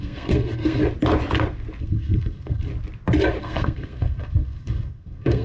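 Metal spoon scraping and knocking against a ceramic bowl as cauliflower florets coated in oil and spices are tossed, in irregular strokes with a few louder clinks.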